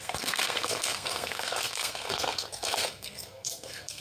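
A plastic candy bag crinkling and crackling as it is handled. The crackles are dense at first and thin out over the last second or so.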